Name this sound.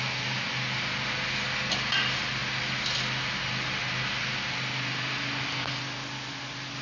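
pot lid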